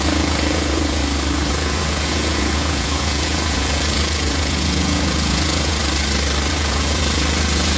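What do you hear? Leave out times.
Agusta AW109 Power twin-turbine helicopter running on the helipad with rotors turning, a steady low rotor hum under a high turbine whine.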